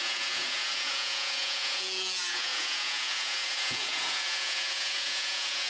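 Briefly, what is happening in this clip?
Angle grinder cutting through the sheet-metal back panel of a microwave oven. The motor's pitch dips and recovers as the disc bites into the metal.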